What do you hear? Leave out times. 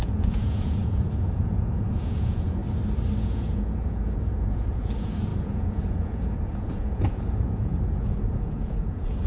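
Steady low rumble of a car's engine and tyres heard from inside the cabin while driving slowly in traffic, with a few brief clicks and knocks scattered through.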